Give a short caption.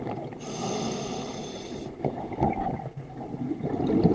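A scuba diver's own breathing through a regulator, heard underwater.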